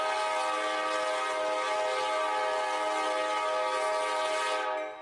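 BNSF diesel locomotive's air horn sounding one long blast of several notes at once. The blast fades out about five seconds in.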